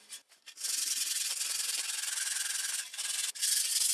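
Hand-held steel wire brush scrubbing rust off the underside of a chromed bicycle mudguard: a steady, rapid scratching that starts about a second in, breaks off briefly near the three-second mark, and resumes.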